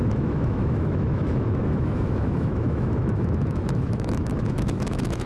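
SpaceX Super Heavy booster's 33 Raptor engines firing during ascent: a loud, deep, continuous noise, with sharp crackling coming in about three and a half seconds in.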